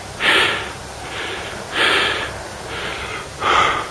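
A hiker breathing hard close to the microphone: three louder breaths about a second and a half apart, with softer breaths between them.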